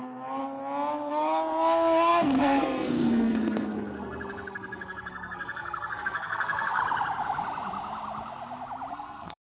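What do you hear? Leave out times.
Sportbike engine revving hard as it accelerates past.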